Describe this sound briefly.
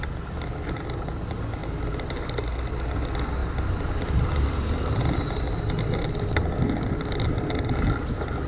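Road noise from a fixed-gear bicycle ridden through city traffic in the rain: a steady rush of tyre and wind noise with passing motor traffic.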